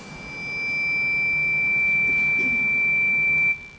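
Sound-system feedback: a single high, pure whistling tone that swells over about a second, holds steady, then cuts off suddenly near the end.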